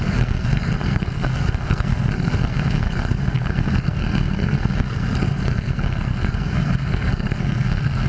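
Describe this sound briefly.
Wolf Pitts Pro aerobatic biplane's piston engine and propeller running hard in flight, heard from outside the aircraft with steady wind rush.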